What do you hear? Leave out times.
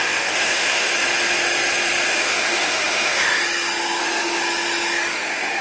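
Revlon 500-watt styling-brush hair dryer running, a steady rush of air over a constant motor hum.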